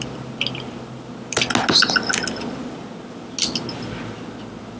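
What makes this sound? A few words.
computer mouse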